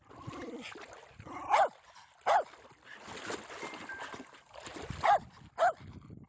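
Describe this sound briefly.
A dog barking, about eight short, sharp, loud barks at uneven intervals.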